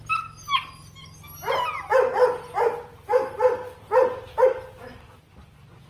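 Rottweiler giving two short, high whining yelps, then a rapid run of about eight short barks, roughly three a second.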